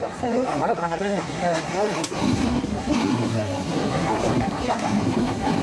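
A Fiat Seicento rally car's small engine running low as the car rolls slowly down the finish ramp, under steady chatter of voices from the crowd.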